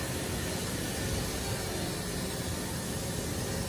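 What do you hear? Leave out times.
Flying-elephant fairground ride running, its arms turning the raised elephant cars round: a steady, loud rushing noise with a low rumble underneath.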